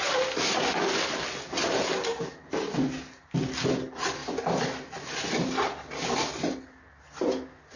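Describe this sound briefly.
Cardboard box being opened and handled: irregular scraping, rubbing and knocks of the cardboard.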